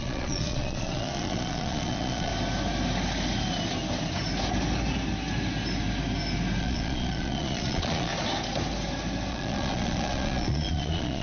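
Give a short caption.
Peterbilt 320 garbage truck with an Amrep Octo automated side-loader at work: the engine revs up and down repeatedly to drive the hydraulic arm as it grabs, lifts and tips recycling carts into the hopper, with several sharp air-brake hisses as the truck stops and pulls forward between carts.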